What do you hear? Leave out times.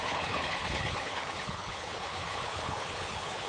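Electric passenger train passing at speed.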